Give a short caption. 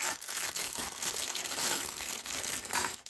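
Thin clear plastic bag crinkling and rustling as a plastic storage tray is pulled out of it, with sharper crackles throughout.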